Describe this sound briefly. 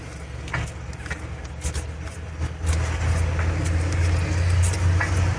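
Hand lever-action grease gun being pumped into the grease fitting of a trailer's EZ Lube axle spindle, with a few faint clicks from the lever strokes.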